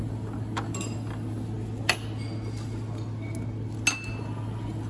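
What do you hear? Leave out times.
A few sharp clinks of dishes or glassware over a steady low hum.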